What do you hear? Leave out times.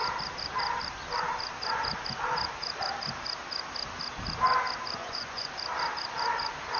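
Outdoor ambience with animal calls.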